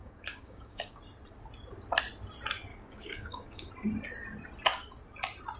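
Close chewing of crisp parotta: irregular crunches and wet mouth clicks.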